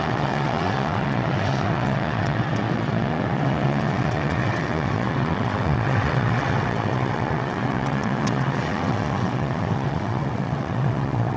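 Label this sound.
jet engine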